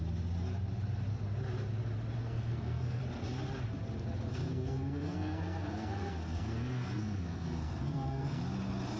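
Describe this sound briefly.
Off-road race car engines revving up and down as they drive the dirt circuit, the pitch rising and falling with throttle and gear changes.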